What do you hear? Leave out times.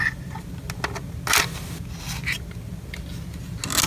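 A Polaroid CB-72 instant film back being handled: small plastic clicks and light scraping.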